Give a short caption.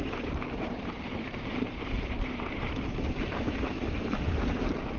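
Steady wind rush on the camera microphone over the rumble of a Kona Process 134 mountain bike rolling along a dirt trail.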